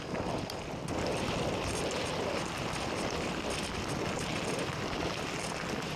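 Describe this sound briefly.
Wind buffeting the microphone as a steady rushing noise, with a few sharp clicks.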